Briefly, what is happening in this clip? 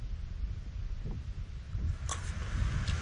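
Wind buffeting the microphone, a steady low rumble.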